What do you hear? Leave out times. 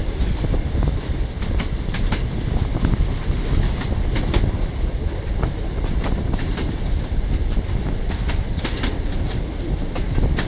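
Moving passenger train heard from an open coach window: the wheels clatter over rail joints in a quick, uneven run of clicks over a steady low rumble.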